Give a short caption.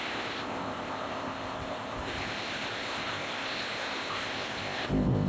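Steady rushing noise of a storm over flooded streets.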